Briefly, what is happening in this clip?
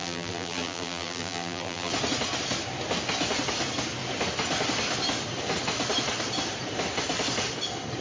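Freight trains passing close by at speed, their steel wheels clattering heavily and rapidly over rail joints.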